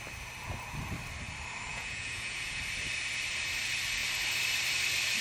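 Steady hiss of air that grows louder through the second half, with a few soft knocks in the first second and a half as the big flywheel is rolled over by hand.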